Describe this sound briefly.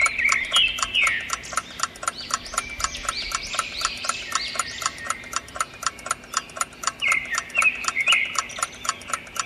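Clock ticking steadily and evenly, the countdown timer's tick track.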